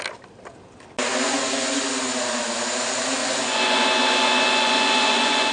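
Small quadcopter drones hovering with a wavering propeller buzz while a cordless electric leaf blower blasts air at them; the rush starts suddenly about half a second in, and a steady high fan whine joins it about three and a half seconds in. It cuts off abruptly near the end.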